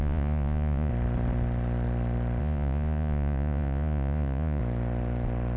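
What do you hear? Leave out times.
Steady droning buzz from the GB190 FPV quadcopter, recorded through its onboard camera audio, made of many even, unchanging tones.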